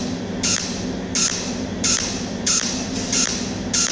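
Cold welding machine spot-welding with a tungsten-electrode torch: a short sharp zap of the arc about every 0.7 seconds, six in a row, each pulse laying one spot that overlaps the last. Under the zaps runs a steady low hum.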